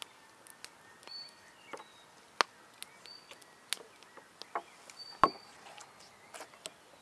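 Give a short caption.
Knife chopping on a cutting board.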